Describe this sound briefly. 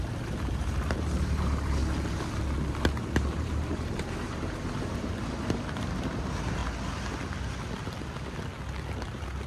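Steady rain with water running and trickling.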